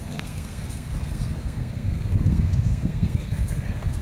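Irregular hoofbeats thudding in soft arena dirt as a cutting horse darts back and forth working a calf, getting louder in the second half.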